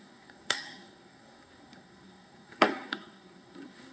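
A few sharp knocks and clicks of a phone and small tools being handled and set down on a workbench, the loudest a little under three seconds in, over a faint steady hum.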